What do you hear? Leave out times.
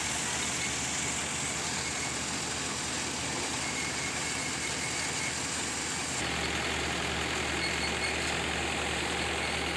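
Tractor-driven Mahindra Hadamba thresher running steadily under load.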